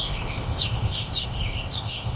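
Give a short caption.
Small birds chirping.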